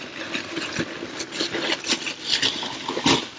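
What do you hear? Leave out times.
Tissue paper crinkling and rustling as a pair of shoes is unwrapped from a shoebox, with a few knocks.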